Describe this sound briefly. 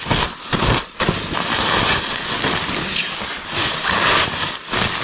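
Rustling and crinkling of nylon gear as camp is packed up inside the tent: a down sleeping bag being compressed in its stuff sack and an inflatable sleeping pad being pressed down.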